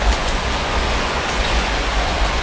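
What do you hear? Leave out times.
Steady hiss of rain falling outside, with a low rumble underneath.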